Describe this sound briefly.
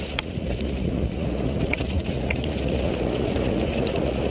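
Mountain bike riding fast down a dirt forest trail: wind rushing over the microphone and tyres rumbling on the dirt, with knocks and rattles as the bike goes over bumps.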